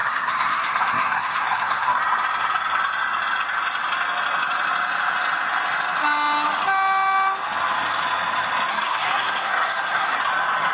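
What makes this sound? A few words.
model train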